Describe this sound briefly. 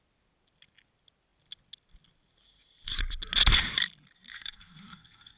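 Underwater camera dragging and scraping over weed-covered rock as it is pulled up off the bottom, heard through its own housing. A few faint clicks come first.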